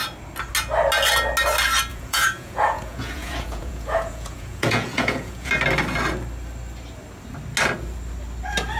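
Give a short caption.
Metal spatula scraping and clanking against a frying pan as sautéed seafood is tipped out into an aluminium pot of noodles.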